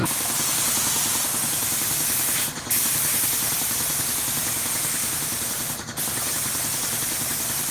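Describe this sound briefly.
Gravity-feed air spray gun spraying paint onto plastic fender flares.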